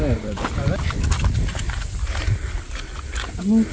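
Footsteps crunching on dry gravelly ground and grass, with a low rumble of wind on the microphone. Short wordless voice calls come right at the start and again near the end.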